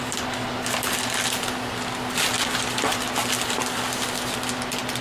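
Clear plastic bags of model-kit sprues crinkling and rustling in short irregular bursts as they are handled and shifted, over a faint steady hum.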